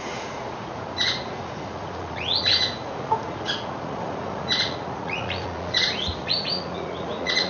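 Birds chirping: a string of short, sharp chirps and quick upward-sweeping calls, coming more often in the last couple of seconds.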